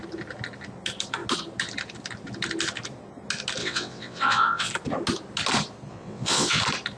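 Computer keyboard keystrokes: irregular, fairly quiet key clicks, some in quick runs, as code is edited and software screens are switched with keyboard shortcuts.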